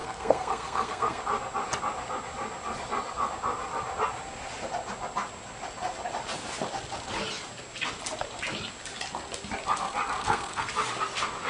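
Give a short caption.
A dog panting quickly, with a few sharp clicks.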